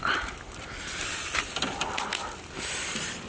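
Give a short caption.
Scattered light clicks and soft rustling with two brief hissy bursts, as grilled whole fish are handled in a wicker basket.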